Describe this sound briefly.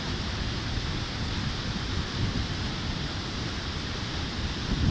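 Steady rush of river water pouring over a low concrete weir into a churning pool, with three brief low thumps.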